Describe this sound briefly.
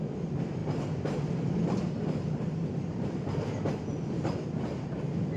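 Train of rail tank wagons rolling slowly past, their wheels clacking steadily over rail joints and points.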